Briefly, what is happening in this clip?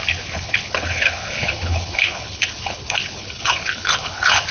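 Eating sounds: a hand mixing rice on a steel plate, with chewing and many small clicks and smacks.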